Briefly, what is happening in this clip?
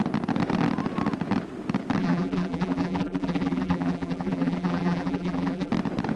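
Consumer fireworks fountains burning close by: a dense, continuous crackling and popping of sparks, without a break.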